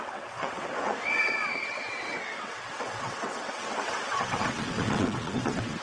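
Zierer Tivoli family roller coaster train running along its track, heard from a seat on board, with a brief high squeal about a second in. A low rumble builds from about four seconds in as the train climbs.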